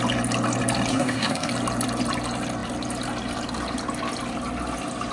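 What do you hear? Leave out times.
Water trickling and dripping down the moss-covered rock of a small terrarium waterfall into its pool, a continuous patter of fine drips over a low steady hum.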